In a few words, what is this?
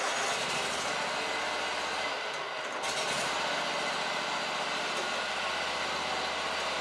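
mower engine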